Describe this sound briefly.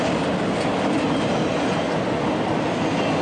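CSX double-stack intermodal freight train passing close by: the steady, loud rumble of its container well cars' steel wheels rolling on the rails.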